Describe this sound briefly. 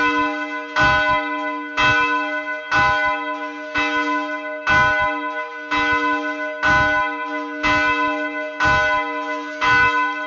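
Swinging church bell.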